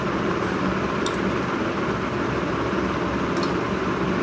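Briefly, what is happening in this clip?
Steady background hum and hiss of room noise.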